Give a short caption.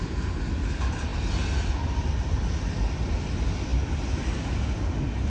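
Freight train cars (covered hoppers and tank cars) rolling past, steel wheels on rail: a steady low rumble with occasional clicks and clanks.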